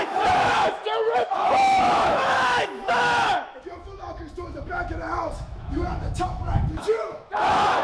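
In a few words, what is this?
shouting men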